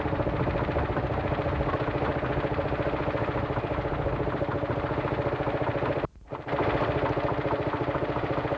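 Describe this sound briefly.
Lanz Bulldog tractor's single-cylinder two-stroke hot-bulb engine running, a steady rapid knocking beat.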